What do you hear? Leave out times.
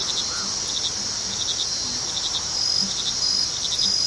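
Crickets chirping.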